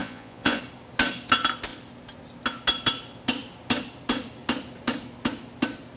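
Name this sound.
hammer on anvil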